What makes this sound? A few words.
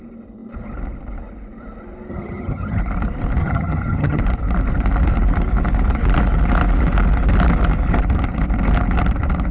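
RC car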